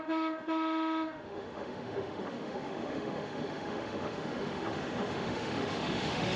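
Vintage rail speeder sounding its steady-pitched horn in three short toots, then rolling toward and over on the rails. The noise of its running gear and steel wheels grows louder until it passes overhead near the end.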